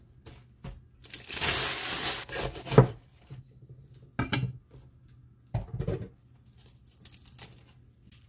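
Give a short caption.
Crisp iceberg lettuce leaves being torn apart by hand, in irregular crackling rips of varying loudness.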